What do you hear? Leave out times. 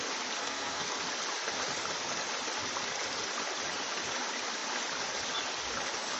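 Steady, even rushing noise like a flowing stream, unchanging throughout, with a few faint short chirps above it.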